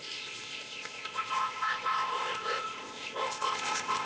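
A vehicle horn tooting several short times in a row, faint, from about one and a half seconds in to just past three and a half seconds in.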